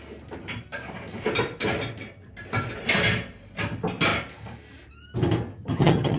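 Kitchen wall cabinet opened and things handled inside it: a run of rustling, knocking bursts, with a brief squeak near the end.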